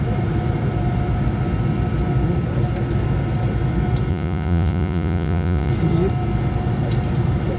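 Steady cabin noise inside a Fokker 100 airliner as it taxis slowly, its rear-mounted Rolls-Royce Tay turbofans idling: a low rumble with faint steady whining tones over it.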